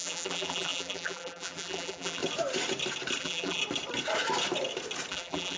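A paintbrush scrubbing and mixing paint on a paper palette, then working it onto a gessoed board: a quick, uneven run of soft scratchy brush strokes.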